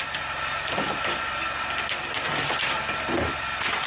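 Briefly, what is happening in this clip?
Scattered light clicks and knocks of small objects being handled, over a steady low hum.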